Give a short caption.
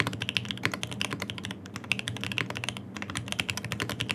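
Fast, continuous typing on a Typ65+ prototype custom mechanical keyboard fitted with OP Black switches on MP68 springs, an FR4 plate, gasket and top mount, and GMK keycaps. The keystrokes come as a dense stream of clacks.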